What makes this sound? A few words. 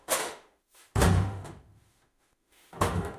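objects set down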